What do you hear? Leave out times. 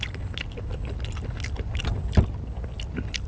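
Close-miked chewing and biting of crunchy food, green papaya salad and raw vegetables, with many sharp crunchy clicks and wet mouth sounds throughout.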